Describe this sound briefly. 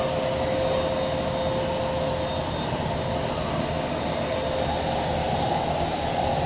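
A small electric blower motor running steadily.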